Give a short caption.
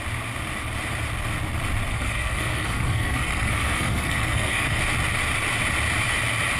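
Nissan 370Z's 3.7-litre V6 driven hard on a flooded track, its tyres hissing through standing water amid wind rush on the outside-mounted camera's microphone.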